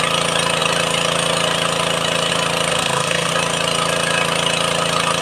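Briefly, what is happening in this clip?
Engine of a water pump running steadily at one constant speed, pumping water out of a pond.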